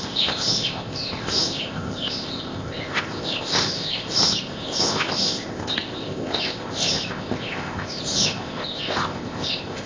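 Small songbirds chirping over and over: short, high, falling chirps several times a second, fairly faint, over a low steady background hiss.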